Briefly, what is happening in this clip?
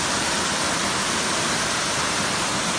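Waterfall pouring over rocks into a pool.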